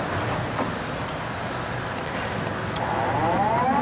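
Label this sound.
welding machine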